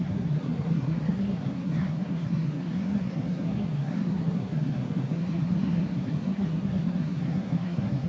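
Ferrari engines idling in a line of waiting cars, a steady low running sound with no revving.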